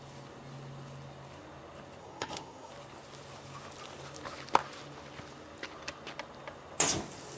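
Wood fire in a metal fire basket crackling with scattered sharp pops, then one loud burst about six and a half seconds in as the fire flares and throws up sparks.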